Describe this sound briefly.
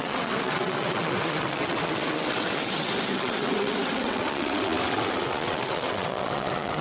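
Airbus A330-343's two Rolls-Royce Trent 700 turbofans on final approach, passing low overhead.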